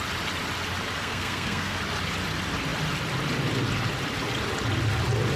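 Steady rushing background noise with a faint low hum that swells twice in the second half.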